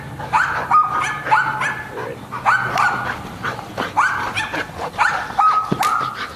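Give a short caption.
A standard schnauzer barking in quick runs of several barks, again and again, with a low steady hum underneath.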